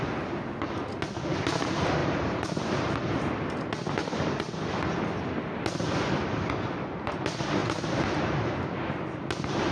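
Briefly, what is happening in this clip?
Fireworks display: many aerial shells bursting with sharp bangs in quick, irregular succession over a continuous dense din of further bursts.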